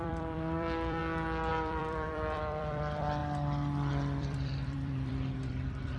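Aerobatic propeller plane's engine droning overhead, its pitch falling slowly as it passes.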